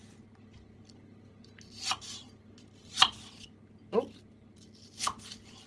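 Kitchen knife cutting through a peeled apple onto a chopping board, dicing it into cubes. Four separate sharp cuts, about a second apart, beginning about one and a half seconds in.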